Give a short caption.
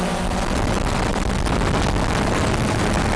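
Loud, steady drone of a CX-20 quadcopter's motors and propellers in flight, heard through the on-board camera's microphone. A low hum under a rushing noise swells and eases as the motors change speed.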